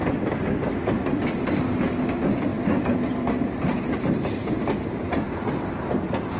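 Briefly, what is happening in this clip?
Train rolling by.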